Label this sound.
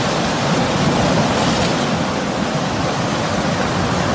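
ocean waves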